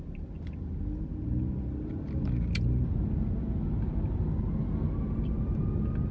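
Car cabin noise from a car driving: a low rumble of engine and road that grows louder about one and a half seconds in as the car picks up speed, then holds steady. A faint, slowly rising wail, a siren, comes in over the last few seconds.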